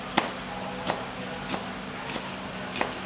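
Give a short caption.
Kitchen knife slicing large green chillies on a plastic cutting board.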